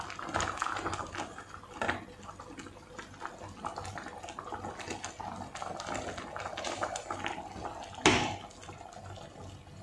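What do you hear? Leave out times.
Thick Japanese curry simmering in a pot, faintly bubbling and popping, with a wooden spatula stirring through it and scraping the pot.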